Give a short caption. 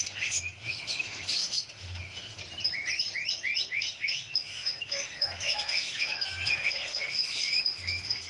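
Many caged lovebirds chattering, a dense chorus of overlapping high chirps and squawks with no pause.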